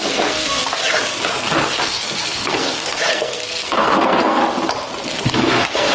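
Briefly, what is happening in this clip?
Fried rice sizzling in a hot wok while it is stirred and tossed with a metal spatula, which scrapes and clinks against the pan again and again.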